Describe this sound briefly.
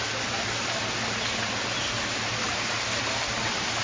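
Steady rush of running water, an even hiss without breaks, with a low steady hum underneath.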